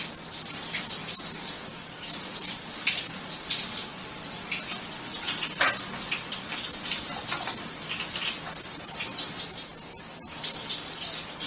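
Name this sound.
water tap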